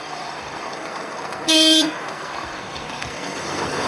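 A single short vehicle horn toot about two seconds in, clearly the loudest sound, over steady background noise that grows louder near the end.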